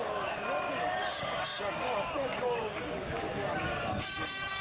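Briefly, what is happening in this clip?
Football spectators shouting, with repeated blasts of air horns over the voices.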